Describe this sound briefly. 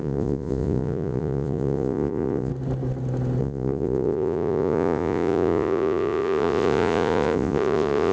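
Honda CBR1000F Hurricane's inline-four engine under way, heard from the tail of the bike. The engine note rises with the throttle and drops back several times.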